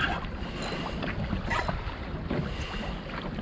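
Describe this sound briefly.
Wind buffeting the microphone over water lapping around a small boat's hull.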